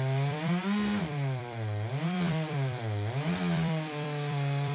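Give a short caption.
ECHO CS-620P two-stroke chainsaw with a 24-inch bar cutting wood, its engine speed rising and falling under load.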